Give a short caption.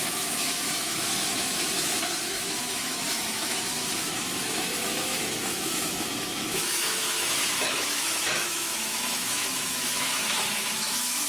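Chinese broccoli (kai-lan) sizzling and steaming in a hot stainless steel pan, a steady hiss.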